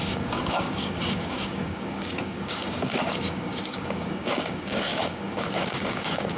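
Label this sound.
packaging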